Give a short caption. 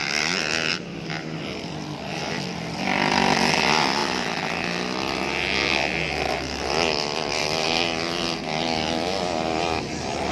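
Motocross dirt bikes racing, their engines revving up and down in pitch, several overlapping at once.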